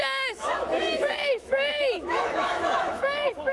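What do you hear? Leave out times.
Protesters chanting: a low crowd murmur.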